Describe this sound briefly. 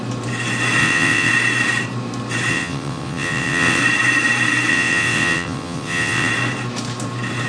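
Metal lathe facing off the muzzle end of a rifle barrel: a steady motor hum under a high-pitched cutting tone that starts and stops many times as the tool cuts.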